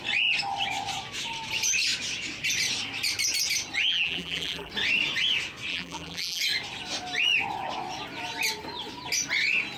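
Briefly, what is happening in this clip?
Caged budgerigars chirping and chattering: a steady stream of short rising-and-falling chirps from several birds, with lower warbling phrases in between.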